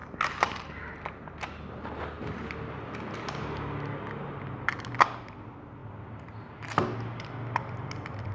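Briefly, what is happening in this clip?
Plastic magnetic building tiles clicking and clacking irregularly as they are snapped together edge to edge and set down on a table.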